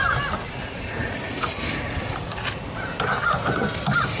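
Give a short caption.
Scattered sharp clicks and taps of a screwdriver working the retaining clip at the lower end of a hatch gas-strut lift support, with short wavering high-pitched animal calls in the background.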